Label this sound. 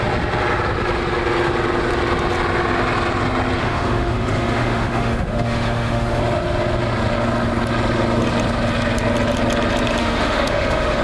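engine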